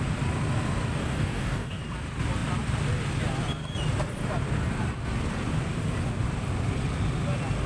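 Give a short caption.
Motor scooters running at low speed in a dense, slow-moving traffic jam: a steady, unbroken engine hum.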